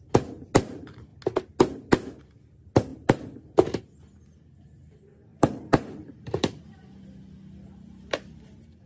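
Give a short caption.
Hammer tapping a hollow hole punch through gasket sheet on a steel block: sharp metallic taps in quick bunches of two to five, with short pauses between as the punch is moved.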